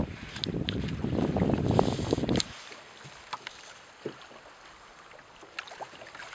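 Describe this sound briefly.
Wind and sea around a small open boat.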